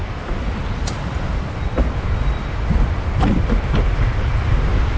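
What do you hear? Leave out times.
Steady low rumble of wind buffeting the microphone while moving along a paved path, with a few short squeaks and knocks.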